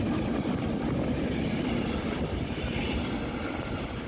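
Train passing on the railway line, its wheels rumbling on the rails with a few clacks near the start, the noise slowly fading as it moves away.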